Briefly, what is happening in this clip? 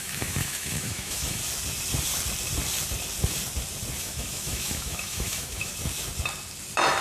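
Stir-frying over medium heat: sliced bell peppers and diced sausage sizzling in a non-stick pan, with small clicks and scrapes as the pan is tossed.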